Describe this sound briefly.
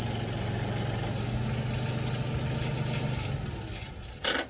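Tractor engine running steadily.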